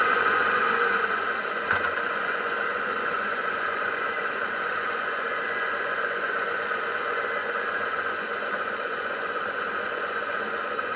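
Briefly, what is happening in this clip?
Riding noise from a helmet-mounted camera on a Harley-Davidson motorcycle: the engine running with wind rushing over the microphone.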